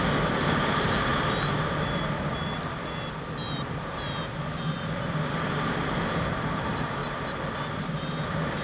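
Wind rushing over the microphone of a paraglider in flight, with short high beeps from a flight variometer signalling lift, in a couple of clusters, some sliding in pitch.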